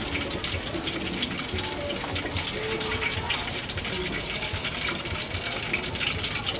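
Spring rolls deep-frying in a wok of hot oil: a steady sizzle full of fine crackles, which cuts off suddenly near the end.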